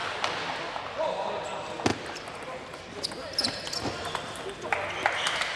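Scattered sharp clicks of a table tennis ball bouncing, a few seconds apart at first and then a quick cluster near the end, not the steady back-and-forth of a rally. Voices echo in a large hall under them.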